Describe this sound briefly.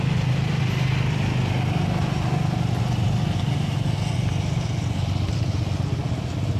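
An engine running steadily at a constant speed, a low even hum.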